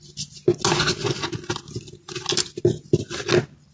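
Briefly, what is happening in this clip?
Small cardboard box being opened by hand.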